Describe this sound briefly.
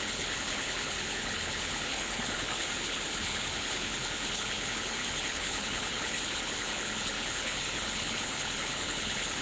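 Band sawmill running steadily with a hissing hum while the teak log is moved into place, its blade not yet in the wood.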